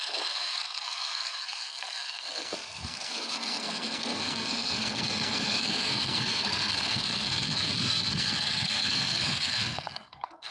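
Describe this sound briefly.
Small electric RC rock crawler driving over loose gravel.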